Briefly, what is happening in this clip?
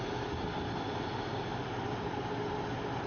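JR Hokkaido KiHa 183 series 5200 diesel railcars idling with their engines warm after start-up, a steady low running note with no change in speed.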